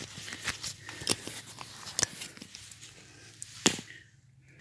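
Handling noises from the tire and strap work: irregular light clicks, taps and rubbing, with one sharper click about four seconds in, over a faint steady low hum.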